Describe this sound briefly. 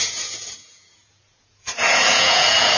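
A man breathing deeply, two long audible breaths.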